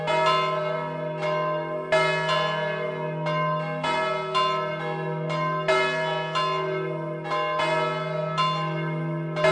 Court-St.-Étienne, Belgique - Les cloches
Recording of the Court-St-Etienne bells, inside the bell tower.
Court-St.-Étienne, Belgium, July 2014